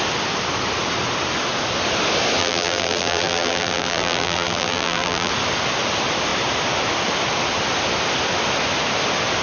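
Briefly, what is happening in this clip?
Water pouring over a spillway and the river running below it: a steady, even rush with no let-up.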